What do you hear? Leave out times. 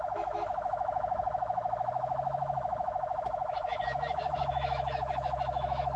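Fire engine siren heard from inside the cab: one loud, steady tone pulsing very fast. Beneath it the truck's engine climbs and drops in pitch several times as it accelerates and shifts gear.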